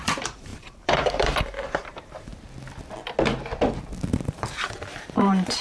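Hard plastic cutting plates clacking as they are taken apart after a pass through a Big Shot die-cutting machine, a few sharp clacks at the start. Then scattered rustling and crinkling of cardstock being worked loose from a thin metal stitched-rectangle die.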